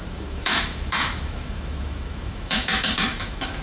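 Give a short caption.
A run of sharp clicks and knocks.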